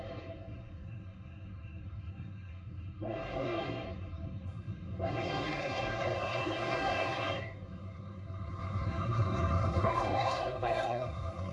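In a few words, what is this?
train horn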